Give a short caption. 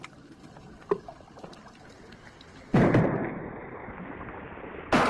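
Underwater recording of a fish bomb, a homemade blast-fishing explosive.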